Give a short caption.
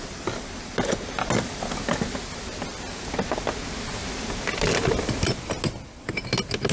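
Metal hand tools and a spoon being packed into a hard plastic tool case.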